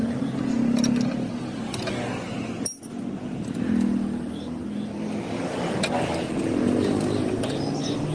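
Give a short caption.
Royal Enfield Bullet Electra's single-cylinder engine running with the rear wheel turning, and the slack drive chain rubbing against the rear brake rod as it runs: the noise that shows the chain is too loose.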